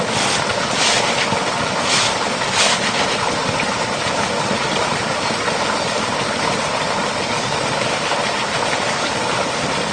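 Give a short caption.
Steady rushing outdoor background noise.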